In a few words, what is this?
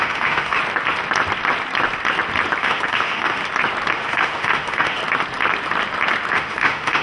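audience applause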